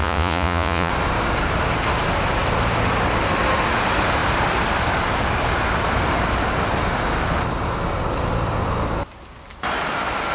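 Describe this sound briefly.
Steady road-vehicle running noise with a faint hum.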